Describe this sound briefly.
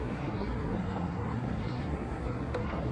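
Steady low rumbling noise of riding an open Doppelmayr fixed-grip double chairlift.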